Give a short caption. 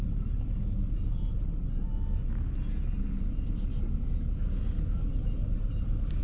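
Low, steady engine rumble heard from inside a pickup truck's cab as a farm tractor works close behind the truck.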